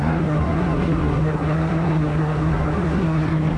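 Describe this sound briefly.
SimToo Dragonfly camera drone's motors and propellers, heard close from the drone's own onboard microphone: a loud, steady hum over a rushing noise.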